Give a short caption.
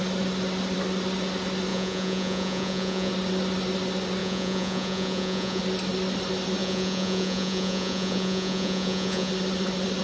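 High-speed engraving spindle running steadily, a constant hum with a hiss over it, while the bit engraves an anodised aluminium tube turned on a CNC-controlled hobby lathe.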